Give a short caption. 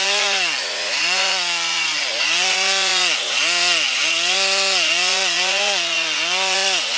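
Husqvarna two-stroke chainsaw cutting into a large tree trunk.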